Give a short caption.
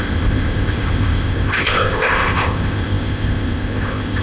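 Inside the cab of a Caterpillar 345C UHD demolition excavator: the diesel engine runs steadily under hydraulic load. Several sharp knocks and cracks break through as the Atlas Copco CC 4700 demolition shear works the scrap and timber pile.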